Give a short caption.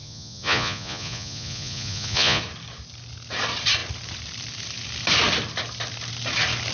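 Darksword Armory Carpathian steel sword chopping and stabbing into a galvanized steel trash can full of water: a string of sharp metallic hits at irregular intervals, about fifteen in all.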